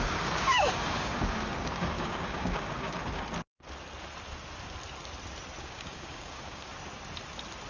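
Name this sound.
rain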